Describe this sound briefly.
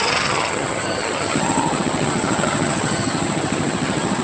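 Rainforest ambience dominated by a steady, high-pitched insect drone.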